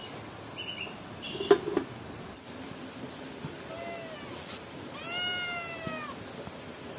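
A black kitten meowing: a short meow about three and a half seconds in, then a longer, drawn-out one a second later. About one and a half seconds in, a sharp metal clank as the aluminium pot's lid is set down.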